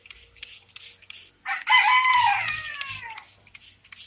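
A rooster crowing once, a long call of nearly two seconds that falls in pitch at the end. Behind it, a faint high ticking repeats about three times a second.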